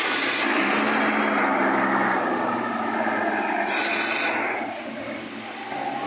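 Dump truck's diesel engine running as it pulls away, with two short, loud blasts of air hiss from its air brakes, about half a second in and again about three and a half seconds in.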